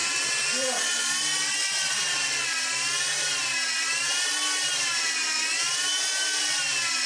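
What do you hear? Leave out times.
SKY WOLF toy RC helicopter flying: its small electric motors whine steadily over the hiss of the spinning rotors.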